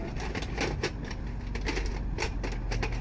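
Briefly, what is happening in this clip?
Irregular light clicks and knocks of copper refrigerant pipes being handled at an air-conditioner compressor, over a low steady hum.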